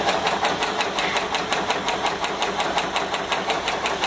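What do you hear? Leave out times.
Belt-driven reciprocating pump of a pressure washer running steadily, a loud mechanical clatter with a fast, even beat from its crosshead and piston strokes.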